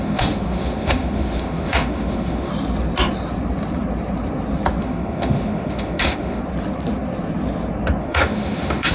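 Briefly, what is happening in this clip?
Scattered sharp clicks and taps, a dozen or so at irregular intervals, of a screwdriver and metal screws being worked on the cylinder heads of a small portable air compressor, over a low steady background hum.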